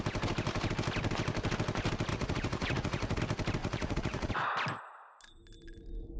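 Rapid machine-gun fire: one long unbroken burst of shots at a fast, even rate that stops sharply about four seconds in. A short swell of noise and a few high ringing tones follow, then a low steady drone.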